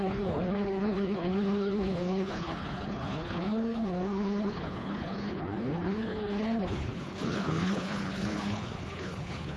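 Yamaha YZ125 two-stroke motocross engine revving hard under the rider, its pitch climbing and dropping again and again with throttle and gear changes. About six and a half seconds in this gives way to dirt bikes running on the track, heard from farther off.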